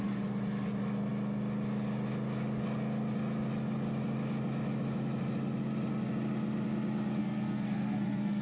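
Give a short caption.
Fox-body Mustang's 408 stroker Windsor V8 running at a steady highway cruise: a continuous engine drone that holds one pitch, with no revving.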